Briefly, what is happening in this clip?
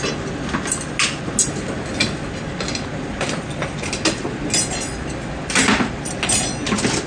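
Scattered light clinks and taps from eel skewers and utensils being handled at a charcoal grill, over a steady hiss.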